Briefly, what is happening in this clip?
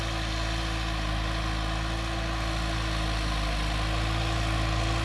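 New Holland TT4.75 tractor's diesel engine running steadily under load while ploughing.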